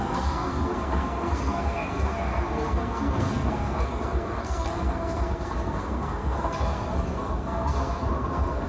Kaunas, Lithuania, Marina Abramović’s exhibition
A walk in the first hall of Marina Abramović’s exhibition "Memory of Being".